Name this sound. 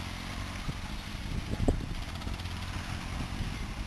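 motorcycle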